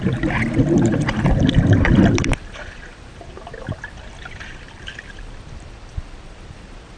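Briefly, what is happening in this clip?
Muffled underwater sound picked up through a GoPro's sealed underwater housing: water sloshing and swishing against it as it is moved, with a few sharp knocks and clicks of handling.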